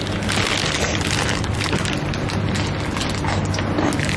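Crisp, rapid crunching of well-fermented kimchi being chewed.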